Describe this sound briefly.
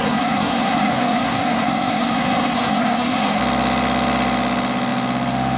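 Kubota V2203 four-cylinder diesel engine running steadily at idle.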